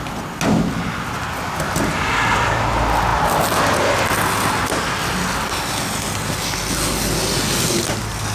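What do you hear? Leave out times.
Masking tape and masking paper being peeled and pulled off freshly painted car bodywork and chrome grille trim.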